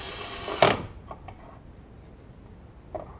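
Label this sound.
cordless drill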